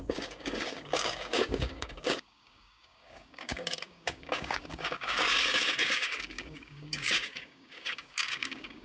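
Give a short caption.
Small hard objects clicking and clattering: many irregular sharp knocks, with stretches of rubbing and scraping.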